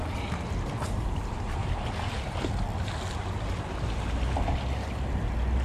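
Wind buffeting the microphone over small waves lapping at shoreline rocks, the low rumble growing stronger in the second half, with a few faint clicks.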